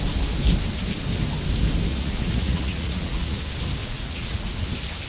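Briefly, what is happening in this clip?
Steady rain with thunder.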